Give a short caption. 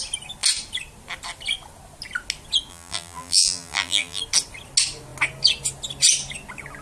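Budgerigar chirping.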